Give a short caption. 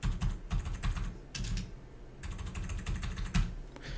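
Typing on a computer keyboard: runs of quick keystrokes separated by short pauses.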